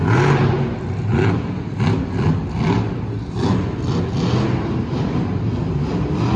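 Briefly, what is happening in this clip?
Monster truck engine revving hard, its pitch rising and falling, with repeated sharp cracks over it.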